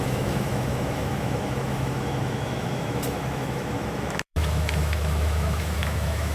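Motor cruiser's engine running steadily, a low hum under wind and water noise. About two-thirds of the way through it cuts out for an instant and comes back at a lower pitch.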